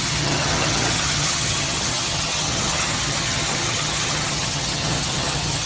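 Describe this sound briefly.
Kränzle K1322TS electric pressure washer spraying a high-pressure water jet: a steady hiss over a low pump hum.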